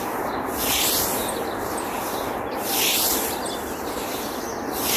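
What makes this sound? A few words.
scythe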